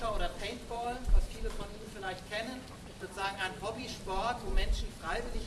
Nürnberg, CRAP 2
Friedrich von Borries opening the CRAP exhibition @ Akademie Galerie.